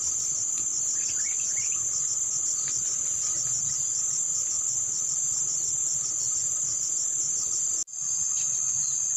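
Insects trilling steadily in the grass, a continuous high-pitched buzz with a fine regular pulse. It cuts out for a split second once, near the end.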